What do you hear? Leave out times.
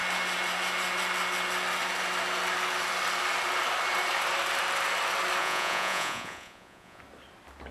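Handheld electric stick blender running in a bowl of soap batter, in two runs.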